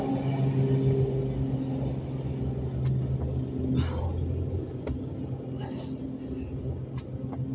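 Steady low motor hum with a man's heavy breaths and a few light taps as he does burpees on concrete.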